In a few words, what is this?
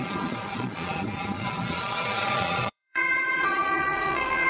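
siren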